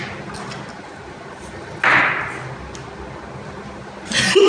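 Beauty products and leaflets being handled on a table: a light tap at the start and a brief rustle about two seconds in. Near the end a woman starts to chuckle.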